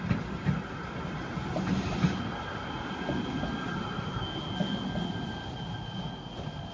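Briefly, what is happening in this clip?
Metro Expo Line light-rail train (Kinkisharyo P3010) running along street track.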